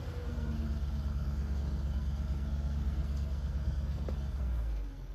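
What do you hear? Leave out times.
GMC C7000 dump truck's engine held at raised speed to drive the hydraulic hoist as the loaded bed tips up, a steady tone that climbs a little.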